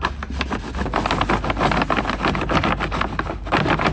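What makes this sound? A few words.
pencil rubbing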